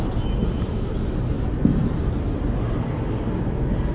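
Pen writing by hand on an interactive whiteboard: a run of irregular, short scratchy strokes as a word is written, stopping shortly before the end.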